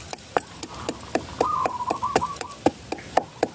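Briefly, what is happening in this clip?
Pestle pounding black peppercorns in a mortar.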